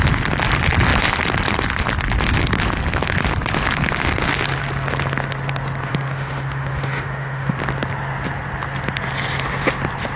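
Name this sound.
rain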